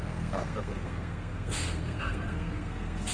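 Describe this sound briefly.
Engine of an old army truck running with a steady low rumble.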